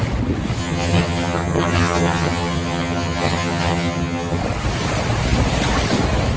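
Wind buffeting the microphone over the wash of water rushing and splashing along the side of a moving boat, a steady noise throughout.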